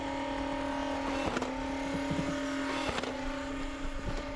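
Motorized Nerf Mega blaster's flywheels spinning at full speed with a steady whine. Two sharp clicks, about one and three seconds in, come with slight dips in the pitch, as darts are fired.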